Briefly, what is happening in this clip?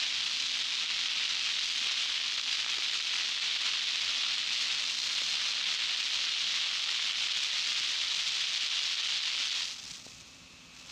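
Steady crackling hiss of tyres rolling over a gravel road, with a faint steady hum underneath.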